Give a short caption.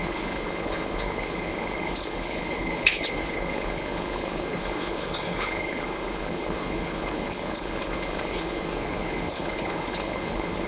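Scattered sharp metallic clinks and taps of hand tools and fittings as a fuel injection pump is fitted to a diesel engine, some in quick clusters, over a steady background hum.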